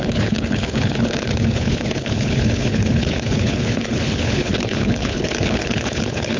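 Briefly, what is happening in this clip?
Car driving in heavy rain, heard from inside the cabin: steady engine and road rumble under the hiss of rain and wet tyres.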